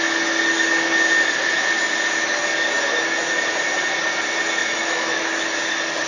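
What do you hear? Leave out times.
Metal-cutting band saw machine running steadily, a constant high whine over a lower hum.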